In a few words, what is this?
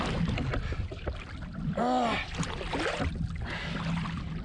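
shout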